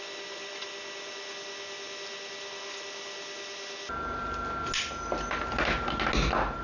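A steady faint hiss with a soft hum for about four seconds. Then a quick cluster of clicks and knocks as hand tools and a small circuit board are picked up and set down on a silicone work mat.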